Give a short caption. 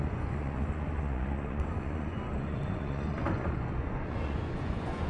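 Jet engines of Airbus A320-family airliners landing: a steady rumble.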